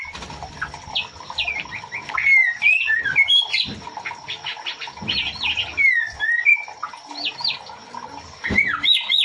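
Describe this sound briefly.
Female white-rumped shama calling to the male.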